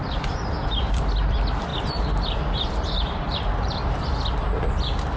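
Bird calls: a string of short, high, falling chirps, about three a second, over a steady low rumble.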